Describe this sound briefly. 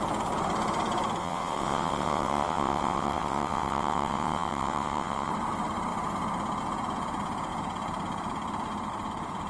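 Yellow diesel maintenance railcar approaching and passing slowly close by.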